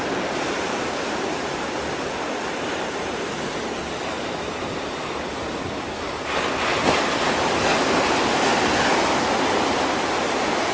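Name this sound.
waves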